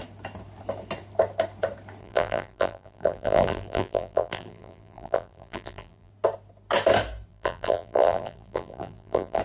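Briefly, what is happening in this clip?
Hand screwdriver backing out the screws that hold the battery inside a Streamlight Vulcan flashlight's plastic housing: a run of short, irregular clicks and scrapes.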